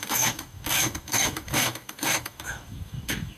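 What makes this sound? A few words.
power drill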